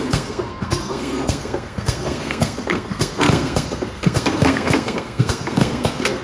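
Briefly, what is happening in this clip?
Automatic hot melt labeling machine running, its conveyor carrying plastic bottles, with a dense, irregular clatter of clicks and knocks over a steady mechanical hum.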